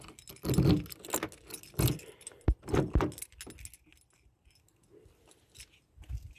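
Keys jangling on a key ring as a key is worked in a car's door lock, with two sharp clicks about two and a half seconds in as the lock turns. After that it goes quiet apart from a few faint sounds as the door is pulled open.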